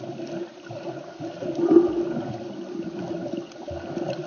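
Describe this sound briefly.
Water heard through an underwater camera: muffled swishing and gurgling in irregular surges, over a steady low hum.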